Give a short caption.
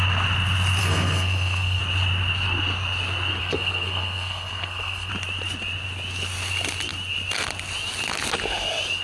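Cow tearing and chewing grass taken from a hand.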